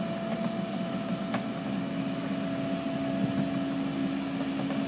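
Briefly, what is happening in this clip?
Bobcat mini excavator's diesel engine running at a steady pitch as the machine works and moves along a ditch, with a few faint clicks over it.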